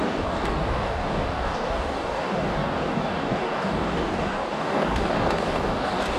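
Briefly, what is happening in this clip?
Fast river current rushing over rocks, with wind buffeting the microphone.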